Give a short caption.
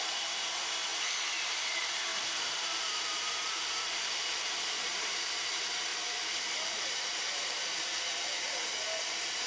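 Steam locomotive 58654, a JNR Class 8620, hissing steam steadily as it pulls out. The tail of its steam whistle cuts off just as the hiss begins.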